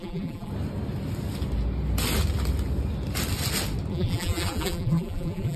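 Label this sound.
fabric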